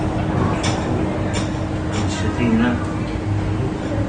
Rua de Santo Espirito, Angra do Heroísmo, Portugal - Reconstruindo a Rua Santo Espírito
Angra do Heroismo is a city whose urban layout was established in the Renaissance at the time of the Discoveries. The layout of the streets is paved as a tradition of urbanization. Here you can hear the sound of the repair of one of the sections of the Rua Santo Espírito. Recorded with Zoom Hn4 Pro.
12 July 2019, 10:00